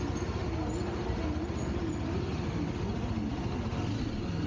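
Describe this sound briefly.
Motorcycle engines being revved repeatedly in a crowd of bikes, their pitch rising and falling over and over above a steady low engine drone.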